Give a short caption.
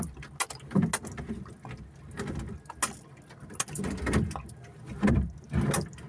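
Irregular knocks and thumps as an octopus and fish are handled and shifted about in a plastic crate on a small boat's deck, some strokes much louder than others.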